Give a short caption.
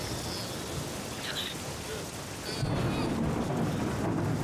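Heavy rain falling steadily.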